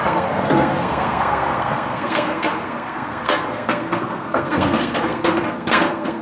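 Metal clunks and knocks from a home-built swing-away toolbox frame being swung and worked on its steel pole pivot, about eight knocks spread over several seconds, the loudest about half a second in and near the end.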